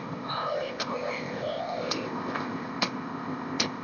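A toddler's wordless, high-pitched vocalising, rising and falling over the first two seconds. Five sharp clicks come about a second apart over a low, steady background hum.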